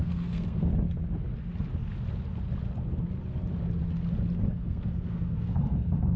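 Wind buffeting the microphone, with a steady low hum beneath it and a few faint pops from distant fireworks.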